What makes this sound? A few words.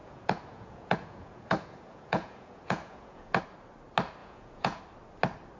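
wood striking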